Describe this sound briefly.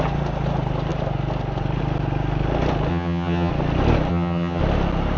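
Motorcycle engine running steadily under way on a rough, stony gravel track, with the rattle of the tyres and bike over loose rock.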